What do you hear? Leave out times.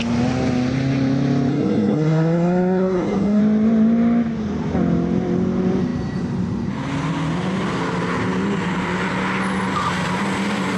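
Ford Focus RS Mk1's turbocharged 2.0-litre four-cylinder engine revving hard through the gears as the car is driven sideways through corners, its pitch climbing and falling with each shift and lift, with tyre squeal at times.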